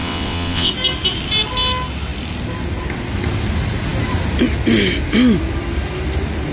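Street traffic rumbling steadily, with a few short horn beeps between about a half and one and a half seconds in and a brief call from a voice, rising and falling in pitch, around four and a half seconds in.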